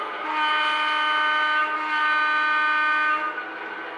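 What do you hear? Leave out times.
A model locomotive's DCC sound decoder sounds its horn through the locomotive's small speaker.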